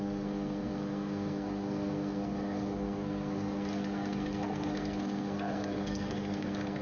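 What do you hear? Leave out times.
Homemade ball-bearing motor running: a 6 V current through its ball bearings keeps a steel flywheel spinning with a steady hum. Short clicks and rattles come as it is handled and lifted.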